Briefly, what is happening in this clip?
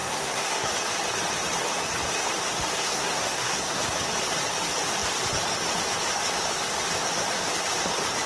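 A small waterfall pours into a rock pool while the stream ripples over a shallow rock ledge, a steady, even rush and splash of running water.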